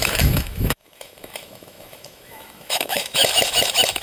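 Brush rustling and footfalls from a player running through scrub, cut off suddenly about a second in. From about three seconds in, an airsoft electric M4 rifle fires a rapid string of about ten sharp shots.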